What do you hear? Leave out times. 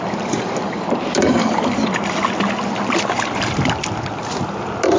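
A crappie being netted and brought aboard a small boat: water sloshing.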